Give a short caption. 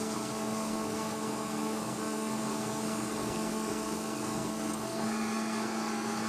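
Airman screw air compressor running with a steady hum and several constant tones.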